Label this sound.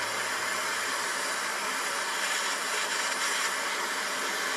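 gas torch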